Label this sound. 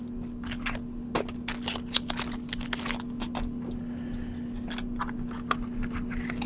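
plastic wrapping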